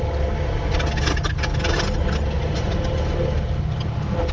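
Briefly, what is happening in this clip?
Kubota SVL75-2 compact track loader's diesel engine running steadily, with scattered clanks and rattles from the working machine.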